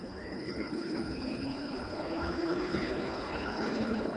Sound effects > Vehicles
tram 10 accelerates from stop
A tram accelerated from a stop position on an almost-winter day. The sound was recorded in Hervanta, Tampere, using the built-in microphone of the Samsung Galaxy S21 FE. No special grea was used besides that; the recorder just simply tried his best to prevent noise. The sound was recorded to be used as a sample for a binary audio classification project.